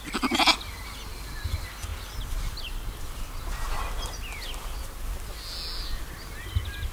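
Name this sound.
sheep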